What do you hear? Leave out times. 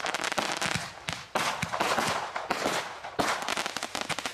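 Multi-shot firework barrage firing shot after shot: sharp bangs and crackling in quick clusters, with short pauses between the volleys.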